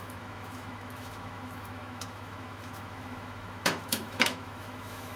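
Kitchenware set down on a gas stove's stainless top: three quick clatters about three and a half seconds in, over a steady hum.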